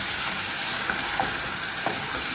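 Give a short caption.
Prawns frying in curry powder in a non-stick pot, sizzling steadily while a wooden spoon stirs them and knocks against the pot now and then.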